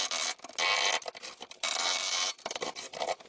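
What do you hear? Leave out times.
A scraper chipping and scraping old underbody seal off the underside of a classic Mini's steel boot floor: harsh scraping, stop-start with many short breaks.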